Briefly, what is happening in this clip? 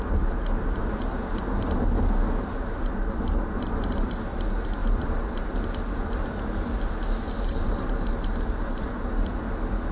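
Car driving on a wet road, heard from inside the cabin: steady road and engine noise with tyre hiss from the wet surface. Faint irregular ticks run through it.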